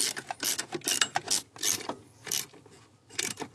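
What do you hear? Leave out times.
Socket ratchet wrench clicking in quick irregular bursts as it turns a bolt on a steering column clamp.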